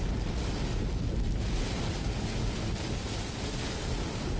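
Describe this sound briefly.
Heavy rain beating on a car's windshield and roof, heard from inside the car as a steady, loud hiss.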